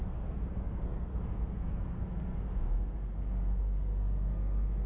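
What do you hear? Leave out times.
Scania R500 truck's diesel engine running under way, with steady road noise.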